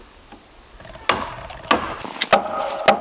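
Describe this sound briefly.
Wooden mallet striking a chisel into a cedar log.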